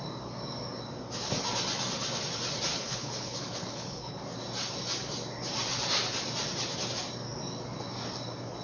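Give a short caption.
Paintbrush scrubbing paint onto a stretched canvas in scratchy strokes, with two short pauses.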